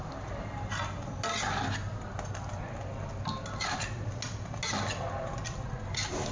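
A metal spatula stirring and scraping chicken pieces around a pan of bubbling spiced sauce on a high flame, with about five sharp scrapes against the pan over a steady sizzle.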